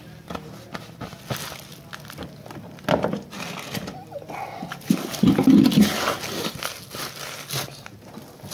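Knocks, clicks and rattling as a scooter is tilted over by hand to drain the last of the flushing oil from its engine, with a louder rough burst about five and a half seconds in.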